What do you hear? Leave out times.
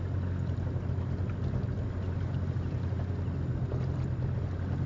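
Small boat's motor running steadily while cruising, a constant low drone with no change in speed.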